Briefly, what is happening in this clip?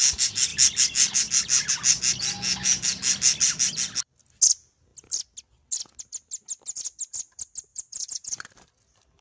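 Songbird chirping played as a training recording for contest birds.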